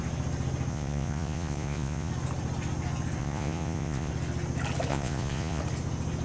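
An engine running steadily at constant speed: a low hum with a fast, even beat and a faint high whine. A brief, brighter noise comes about four and a half seconds in.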